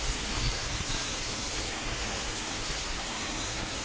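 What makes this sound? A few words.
wind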